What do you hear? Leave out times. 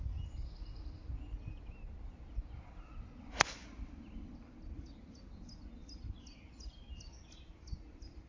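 Birds singing over wind rumbling on the microphone.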